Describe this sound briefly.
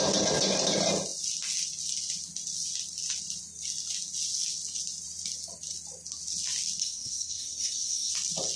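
Shredded cabbage and carrot sizzling with a steady hiss in a hot wok over a gas burner while a spatula tosses them, with faint scrapes and ticks.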